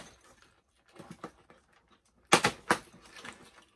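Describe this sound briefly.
Cardboard and clear plastic packaging being handled: irregular rustling, scraping and tapping.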